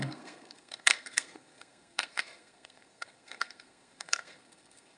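Hard plastic clicks and light scrapes as a 7.4 V 2200 mAh battery pack is fitted to the back of a TYT MD-680 handheld radio and latched in place. There are about eight sharp clicks, irregularly spaced, after a short handling thump at the start.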